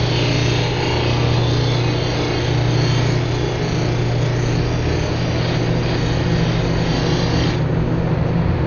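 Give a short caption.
Electric bench buffer running with a steady motor hum while a stainless steel trim strip is pressed against its rouge-loaded buffing wheel, giving a continuous rubbing hiss.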